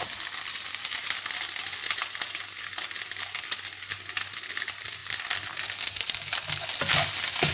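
Fried rice with egg and mustard greens sizzling in a hot wok, with frequent small crackles and the scrape of a wooden spatula as it is stirred and turned.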